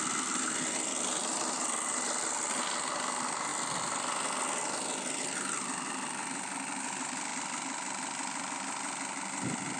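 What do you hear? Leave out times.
Nissan YD25DDTi 2.5-litre four-cylinder diesel engine, converted to a mechanical injection pump, running steadily at idle.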